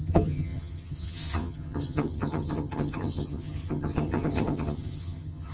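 Clinks and knocks of a Mahindra Bolero 4x4 pickup's front driveshaft being handled and worked loose underneath the truck, with a sharp knock about half a second in. Birds chirp in the background.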